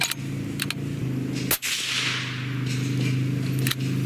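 A single shot from a suppressed Savage 110 bolt-action rifle in .308 Winchester about 1.5 seconds in: one sharp crack with a short fading echo after it. A few lighter clicks come before and after the shot, and a four-wheeler's engine runs steadily in the background.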